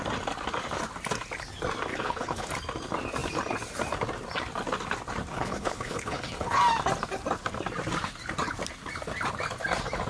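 Ducks, chickens and a white domestic goose pecking and dabbling at wet feed in a shallow basin: a rapid, continuous clatter of bills. A short bird call rises above it about six and a half seconds in.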